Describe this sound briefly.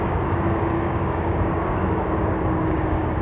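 Steady outdoor rumble with a faint engine drone that sinks slightly in pitch as it goes, and a few light ticks.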